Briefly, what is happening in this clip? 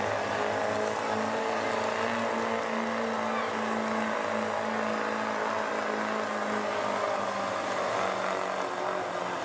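4x4 diesel pickup engine running flat out under full load, pulling a weighted sled.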